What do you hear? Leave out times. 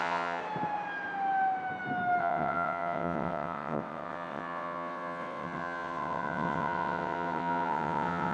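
Fire engine siren wailing.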